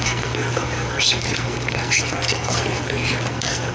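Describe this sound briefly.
A man whispering a prayer under his breath, faint, with soft hissing sibilants and a few small clicks over a steady low hum.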